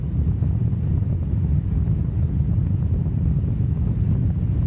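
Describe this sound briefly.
Riding noise of a Royal Enfield Himalayan's single-cylinder engine pulling a sidecar outfit: a steady engine and road rumble under heavy wind buffeting on the microphone.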